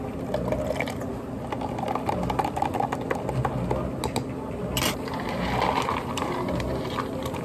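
A drink being made in a tall clear plastic cup: green syrup squeezed from a bottle, a long spoon clicking against the cup as it stirs, then liquid poured in from a plastic pitcher. Many small clicks throughout, with one sharp click about five seconds in.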